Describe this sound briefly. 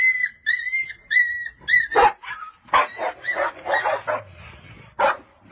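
A dog giving a quick run of about seven short, high-pitched cries.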